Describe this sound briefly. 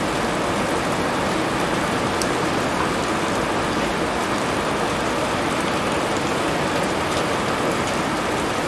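Steady hiss of rain falling, with scattered faint ticks of drops.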